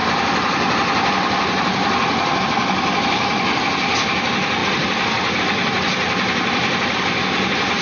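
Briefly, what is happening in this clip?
Engine of a portable concrete mixer with a bucket lift, running steadily under load.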